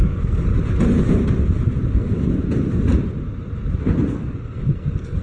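Cart delivery truck's engine idling with a steady low rumble, with a few knocks and clatters from plastic waste carts being handled on the truck's metal bed, about a half, two and a half and three and a half seconds in.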